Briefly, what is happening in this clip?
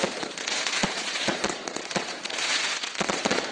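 Fireworks display: a dense, continuous barrage of bangs and crackling from many small aerial bursts and crackling stars, without a pause.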